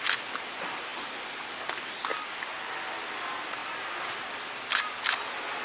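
European water vole gnawing a plant stem held in its forepaws: a few crisp bites, coming in two quick pairs, one near the start and one near the end, over a steady outdoor hiss.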